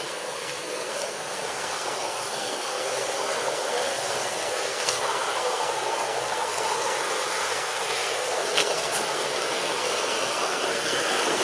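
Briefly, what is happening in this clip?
Steady outdoor background hiss that slowly grows a little louder, with a few faint ticks.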